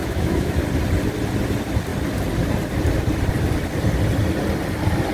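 Steady rain falling on trees, with a low, unsteady rumble underneath.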